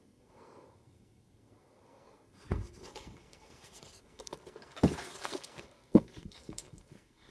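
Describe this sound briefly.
Wooden planks being handled and set down on a wooden deck: a few knocks and thumps of wood on wood.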